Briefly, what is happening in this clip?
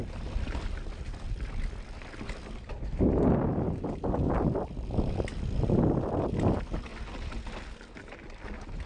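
Mountain bike ridden fast over a dirt and root singletrack: tyres rolling and the bike's frame and parts rattling, rising and falling in uneven surges, over a constant low rumble of wind on the microphone.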